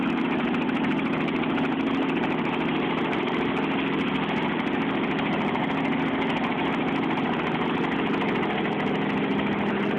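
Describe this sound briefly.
Small helicopter running steadily on the ground at idle, engine and rotor turning, before lifting off.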